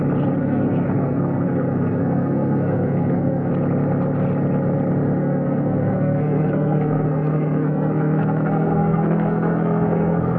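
Motorcycle engine running at a steady cruising speed while the bike is ridden, the engine note holding an even pitch and growing slightly stronger near the end.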